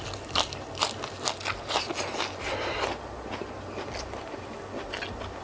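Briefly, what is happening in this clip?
Close-miked chewing and biting of a hand-eaten meal of cuttlefish in chilli sambal, rice and raw kenikir greens: irregular crunchy bites, wet mouth sounds and small clicks.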